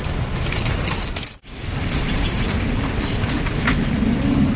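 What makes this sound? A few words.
outdoor ambience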